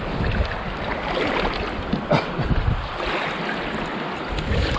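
Shallow river rapids rushing over rocks close to the microphone, a steady wash of moving water, with one short sharp sound a little over two seconds in.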